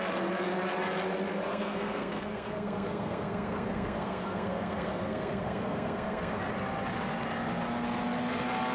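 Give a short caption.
Several WTCR touring cars, 2.0-litre turbocharged four-cylinder TCR racers, racing past at full throttle with their engine notes overlapping. Their pitch climbs and drops again and again as they change gear.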